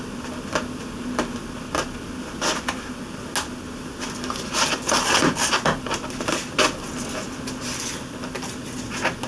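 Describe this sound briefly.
Close, quiet handling of a hand-sewn book: the paper cover and pages rustle, with scattered light taps and clicks and a few louder rustles as the book block is turned and pressed.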